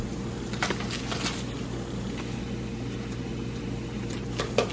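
A steady low mechanical hum, like an appliance or fan running in a small room, with a few faint soft clicks about a second in and a brief faint sound near the end.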